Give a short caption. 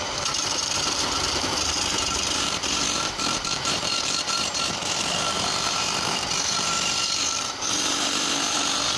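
Turning chisel cutting a spinning wooden blank on a wood lathe: a loud, rough, rapidly chattering scrape of the steel edge on the wood.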